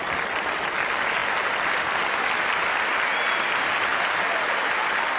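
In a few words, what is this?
audience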